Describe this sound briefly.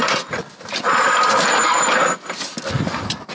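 Metal trolley jack scraping and clattering as it is wheeled over brick paving and set under the car's sill, with a run of knocks and clicks after it.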